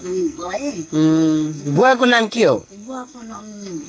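An elderly woman's voice wailing without words: a long held note about a second in, then a loud cry that rises and falls away. A steady high insect trill runs underneath.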